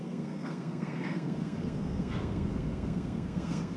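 Wind buffeting the microphone over a steady wash of sea, with the low rumble growing about two seconds in, and a few faint handling sounds.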